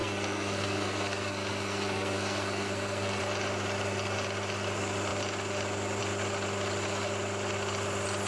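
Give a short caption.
Milling machine's spindle running steadily with a hum while drilling holes in an aluminium plate.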